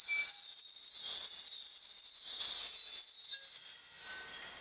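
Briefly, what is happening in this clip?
Siemens ACS-64 electric locomotive and its passenger coaches passing close by, a steady loud rush of wheels on rail with a high wheel squeal held through much of the pass.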